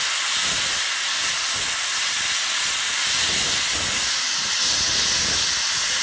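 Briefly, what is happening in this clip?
Steam engine hissing loudly and steadily as steam escapes, with an uneven low rumble underneath.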